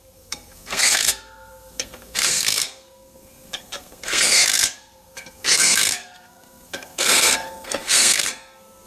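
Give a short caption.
Ratchet clicking in short bursts as the flex plate bolts on a DT-466E crankshaft are run down.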